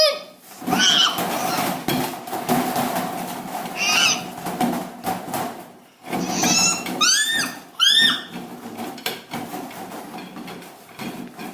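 A young child with tape over the mouth making muffled, high-pitched squeals and grunts through the tape, one sharp squeal at the start and several quick ones together about seven to eight seconds in. Rustling and handling noise runs underneath.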